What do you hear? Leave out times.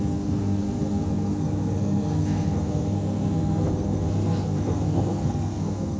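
Z2N double-deck electric multiple unit Z 20835 standing still, its onboard equipment running with a steady hum and several held tones.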